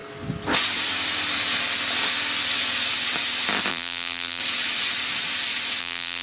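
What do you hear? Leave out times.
Parkside Performance PPSK 40 A2 plasma cutter cutting 10 mm steel at 40 amps.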